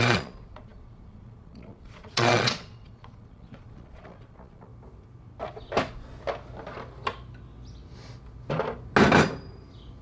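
Workshop handling noise: a series of short clattering knocks of wood and tools at a miter saw bench. The loudest come about two and a half seconds in and near nine and a half seconds in, over a low steady hum.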